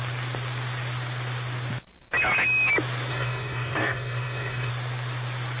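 Police scanner radio hiss with a low steady hum between transmissions. About two seconds in it cuts out briefly, then a loud burst of static carrying a high steady tone squeals for under a second, and a shorter loud burst of static follows about a second later.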